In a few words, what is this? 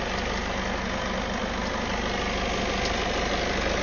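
van engine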